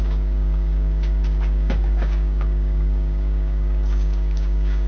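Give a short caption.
Steady low electrical hum, with scattered clicks and knocks from rummaging through drawers and storage boxes.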